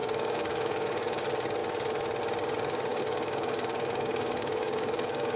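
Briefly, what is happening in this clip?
Cine film projector running with a steady mechanical whirr and hum.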